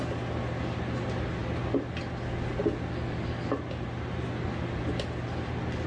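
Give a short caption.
Light, scattered knocks and clatters of a bread-machine pan being handled as risen dough is pulled out of it, over a steady low hum.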